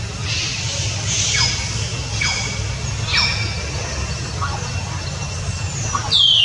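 High-pitched squeals of a young long-tailed macaque: a few short calls falling in pitch, then a louder, longer falling squeal near the end, over a steady low rumble.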